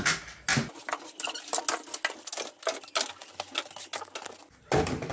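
Small plastic toys clattering as they are handled: a quick, irregular string of light clicks and knocks, with a louder, fuller handling noise about four and a half seconds in.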